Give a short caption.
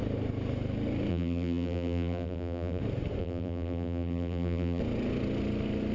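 Honda 500 ATV's single-cylinder engine running as the quad is ridden, its pitch rising and falling again and again as the throttle is opened and eased off.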